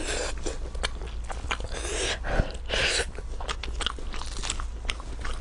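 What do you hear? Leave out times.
Close-miked biting and chewing of braised pork on the bone.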